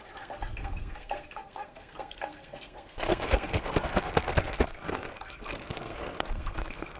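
Water poured into a zip-top plastic bag of dry batter mix. About three seconds in, the bag is squeezed and shaken: loud, continuous crinkling of plastic with wet batter sloshing inside.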